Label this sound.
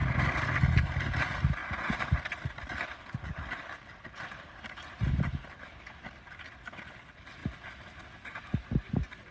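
skis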